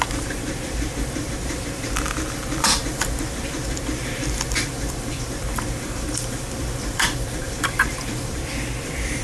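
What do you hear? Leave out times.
Fingers handling a ribbon cable and its tape on a laptop hard drive: scattered sharp clicks and taps.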